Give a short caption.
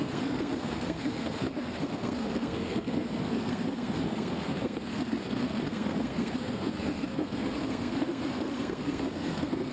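Steady wind roar buffeting the microphone of a camera on a Kymco People S 250 scooter riding at speed, with road noise underneath.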